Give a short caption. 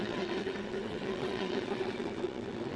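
RRX Siemens Desiro HC (class 462) electric multiple unit passing close along the platform track: a steady electric hum with wheel and rail rumble.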